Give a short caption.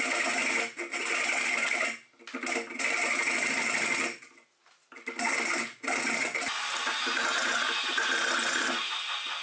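Fine-toothed hand saw cutting through a wooden block held in a bench vise, in fast, continuous strokes that stop briefly several times.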